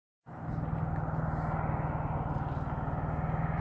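Car engine idling steadily, heard from inside the vehicle; it comes in about half a second in.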